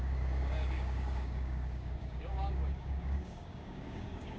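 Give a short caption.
Scania 113H truck's 11-litre six-cylinder diesel droning inside the cab while driving on the highway.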